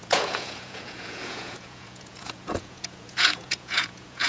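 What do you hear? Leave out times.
Scraping and clicking from painting work at an easel.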